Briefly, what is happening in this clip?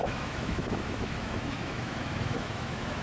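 Street traffic and road noise heard from the pillion of a moving motorbike, with wind on the microphone.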